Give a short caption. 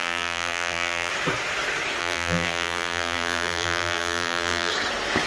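Raw chicken pieces sizzling as they go into hot oil in a large metal karahi, the frying hiss starting suddenly and easing slowly.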